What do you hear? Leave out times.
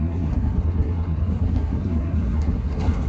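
Cabin sound of an Alexander Dennis Enviro400 double-decker bus on the move: steady engine and road rumble with a constant hum running under it, its pitch dropping slightly a few times as the bus eases its speed.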